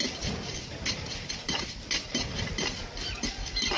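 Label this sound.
spatula in wok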